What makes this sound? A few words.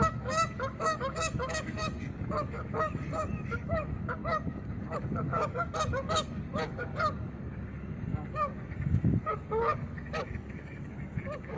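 goose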